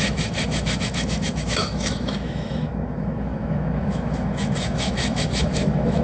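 Kitchen knife sawing back and forth through a peeled onion in quick rasping strokes, several a second, with one sharp click about two seconds in and a short let-up midway.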